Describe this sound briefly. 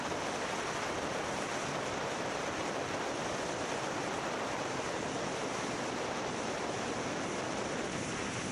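Wind rushing over the microphone of a moving motorcycle, with the engine note underneath.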